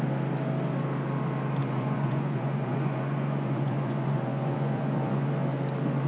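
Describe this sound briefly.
A boat's motor running with a steady low hum.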